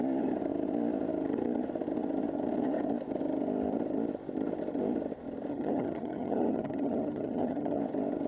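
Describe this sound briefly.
Husqvarna TE 300 enduro motorcycle's engine running under fairly steady throttle while riding off-road.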